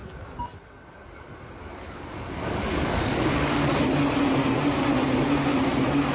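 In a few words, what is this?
train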